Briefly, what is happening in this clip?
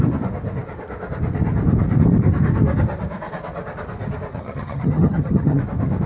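Ex-GWR 1500 class pannier tank locomotive No. 1501 working hard uphill with a train of coaches: the steam exhaust chuffs, swelling and easing in several surges.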